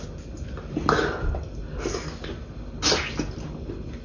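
Close-up eating noises of seafood boil in sauce: short wet slurps and mouth sounds, with a soft one about a second in and a sharper, hissy slurp about three seconds in.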